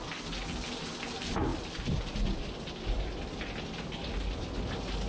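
Spring water spilling down the rock over the cave entrance and splashing, a steady rain-like hiss. A single sharp knock about a second in.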